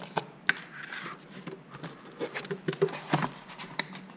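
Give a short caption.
Handling noise from a foam flying wing as a servo lead is pulled back out through it: scattered light scratches, rustles and small clicks of wire and plastic against foam, coming in uneven bunches.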